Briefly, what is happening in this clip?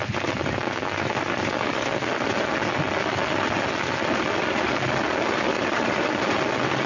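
Rain falling hard.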